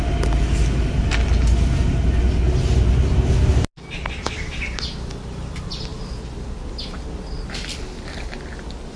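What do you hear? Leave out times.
Small birds chirping repeatedly in short high notes.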